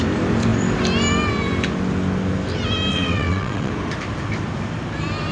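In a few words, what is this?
cat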